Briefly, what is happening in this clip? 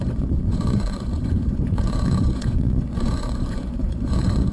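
Bicycle tyres rolling over a wooden plank boardwalk, under a loud low rumble of wind on the microphone.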